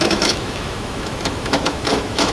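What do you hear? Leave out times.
Irregular bursts of sharp clicks as the bracket screws of a dome camera's flush ceiling-mount plate are turned by hand and tightened, in four groups with short pauses between.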